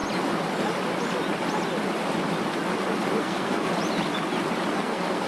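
Steady rushing of a small stream's flowing water.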